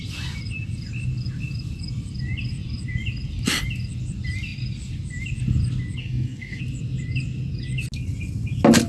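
A small bird chirping repeatedly, a few short chirps a second, over a low steady hum. A brief sharp click about four seconds in and a louder sharp knock near the end.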